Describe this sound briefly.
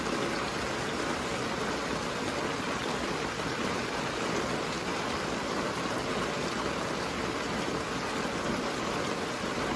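Steady, even rushing noise, like rain or running water, with no breaks and no distinct events.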